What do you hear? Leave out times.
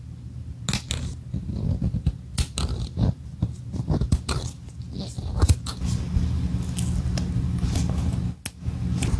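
Thread snips and small scissors cutting through the stitching of a leather tab.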